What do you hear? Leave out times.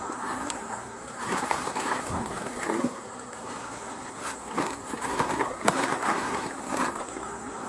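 Dry cat kibble poured from a bag, rattling onto a mat in several short bursts, over a steady high drone of insects.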